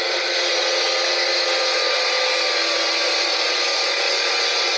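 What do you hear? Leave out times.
Hilti cut-off saw running at speed, its blade grinding steadily through a concrete block with water fed onto the cut.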